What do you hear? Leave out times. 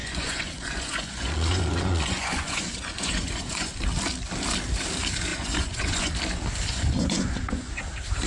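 Hand-milking a cow into a metal pail.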